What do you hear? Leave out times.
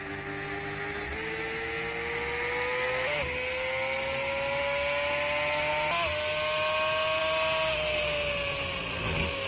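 Racing sidecar's engine at full race pace, heard onboard with wind rush.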